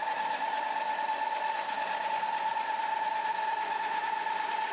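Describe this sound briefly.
Ring-die animal feed pellet mill running steadily under load while it produces pellets, with a constant high whine over a steady mechanical rush.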